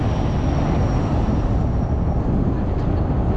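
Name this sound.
motorcycle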